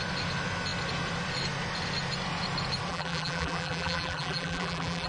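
John Deere 8270R tractor's six-cylinder diesel running steadily while pulling a subsoiler through stubble, with a faint regular high ticking a few times a second.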